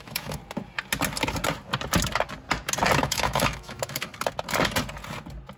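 Clear plastic blister tray crackling and clicking as an action figure is worked loose from it by hand: irregular sharp clicks and crinkles.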